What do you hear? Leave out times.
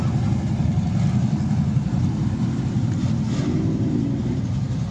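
Street cars' engines rumbling at low speed as they drive past one after another.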